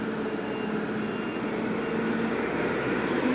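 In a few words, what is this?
truck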